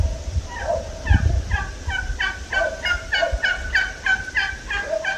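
Red-breasted toucan (Ramphastos dicolorus) calling: a long, rapid series of short, hoarse 'rrät' notes, about four to five a second, starting about half a second in and stopping just before the end.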